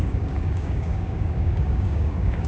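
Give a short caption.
Steady low rumble of a ship's machinery heard inside its accommodation, with a faint higher hum on top and a few light ticks.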